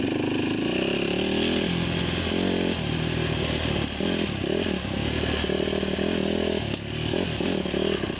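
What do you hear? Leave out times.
Dirt bike engine running under load, heard from on the bike, revving up and easing off again and again, with knocks and rattles from the bike over rough ground.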